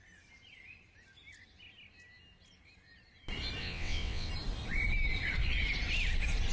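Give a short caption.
Birdsong.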